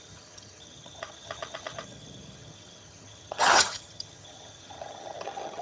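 Painting supplies handled on a glass-topped table: wooden paintbrushes and acrylic paint tubes clicking and rattling as they are laid out, with a quick run of ticks about a second in and a louder rustle about three and a half seconds in. Near the end comes a soft steady rasp as blue acrylic paint is squeezed from a tube onto the canvas.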